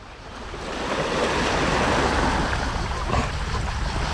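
Small waves washing onto a pebble shore, an even surf noise that fades in over the first two seconds and then holds steady.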